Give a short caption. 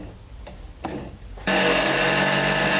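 A homemade lathe driven by a 0.6 kW electric pump motor running steadily, with a steady hum and hiss, as a hand chisel cuts the spinning workpiece.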